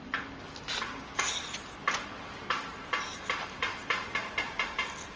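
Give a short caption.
A series of irregular sharp clicks and taps.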